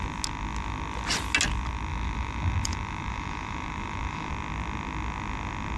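A faint steady hum over a low rumble, with a few light clicks, the loudest pair about a second in.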